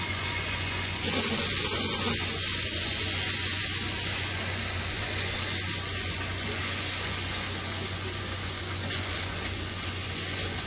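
Hissing bursts of water being sprayed: a loud burst about a second in and a shorter, weaker one near the end, over a steady background hiss.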